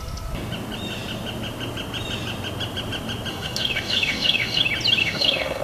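Wild songbirds singing. A steady high trill starts about half a second in, and a run of quick descending notes follows in the second half. A short low buzzy rattle comes near the end.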